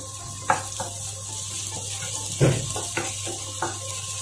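Chopped onion and crushed garlic sizzling in hot mustard oil in a kadai, stirred with a wooden spatula that scrapes and knocks against the pan about five times, the loudest knock about halfway through.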